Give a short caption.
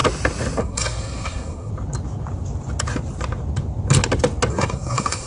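Metal pipe wrench clicking and clinking against a stick-on blind spot mirror as its jaws are set around it and it is gripped and twisted to break the adhesive.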